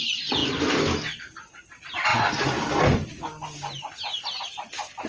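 Chickens clucking in short quick pulses, with a thump about three seconds in.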